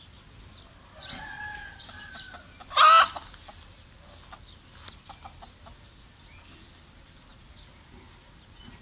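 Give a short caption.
Chickens clucking.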